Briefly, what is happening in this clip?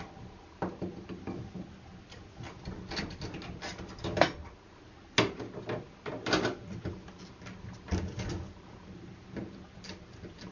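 A TOTO THY582N plastic cartridge being worked loose by hand and pulled out of a TKJ31UF3 single-lever mixer tap body.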